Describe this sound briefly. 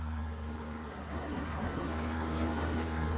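A vehicle passing along the street.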